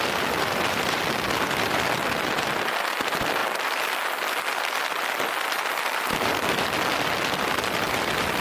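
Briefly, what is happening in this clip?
Motorcycle riding along an open road, heard as a loud, steady rush of wind over the camera microphone with the engine buried underneath.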